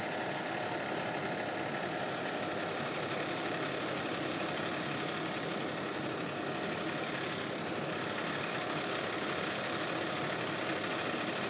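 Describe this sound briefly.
Steady, loud running of an idling heavy emergency vehicle's engine, unchanging throughout.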